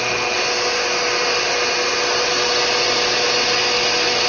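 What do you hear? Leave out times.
Electric stand mixer whipping cream, its motor running with a steady whir and whine.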